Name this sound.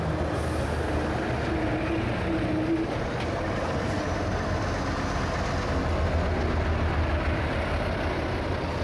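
truck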